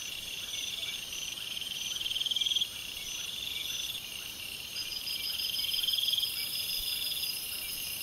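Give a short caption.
Night insects calling.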